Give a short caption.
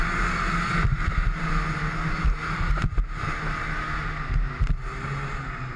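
Snowmobile engine under way, heard from the rider's seat.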